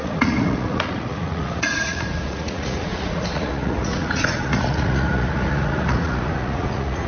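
Steel serving spoon clinking and scraping against a stainless-steel bowl of curry: a few separate clinks, one about one and a half seconds in and another about four seconds in, each with a short metallic ring.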